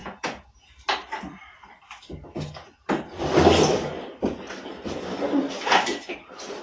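Handling noises from the mower and its battery gear: a string of short clicks, knocks and rattles, with a longer scraping rustle about three and a half seconds in.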